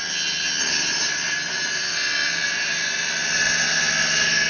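Handheld circular saw running through a wooden board: a steady whining cut that grows slightly louder toward the end.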